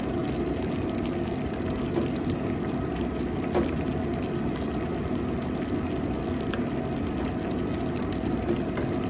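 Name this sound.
simmering soup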